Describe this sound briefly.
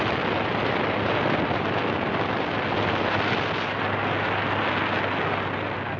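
A pickup truck's engine running steadily under heavy wind noise on the microphone, heard from the open back of the moving truck.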